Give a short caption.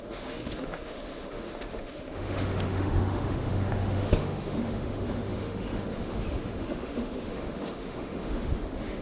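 Mountain bike on the move: wind buffeting the chest-mounted action camera's microphone over the rolling of the tyres on a rough trail.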